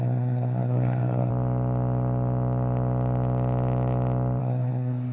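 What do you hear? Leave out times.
BMW E46 M3's 3.2-litre straight-six running through a Megan Racing exhaust while the car is driven.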